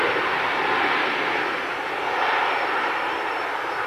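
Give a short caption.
Boeing 737 Classic's twin CFM56 turbofan engines at takeoff thrust as the jet rolls, lifts off and climbs out.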